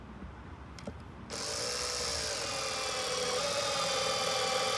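Cordless drill driving a long cabinet screw into butcher block: the motor whine starts about one and a half seconds in, sags briefly in pitch under load, then runs steadily and gets much louder right at the end.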